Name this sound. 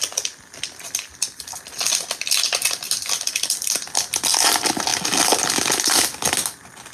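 card pack wrapper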